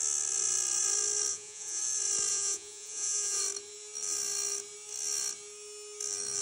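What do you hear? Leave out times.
A small high-speed rotary tool with a pink grinding-stone bit, grinding into porous coral rock.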